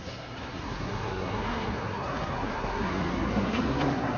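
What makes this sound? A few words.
motor vehicle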